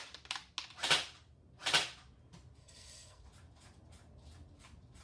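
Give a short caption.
Electric airsoft M4A1 carbine firing single shots on semi-automatic.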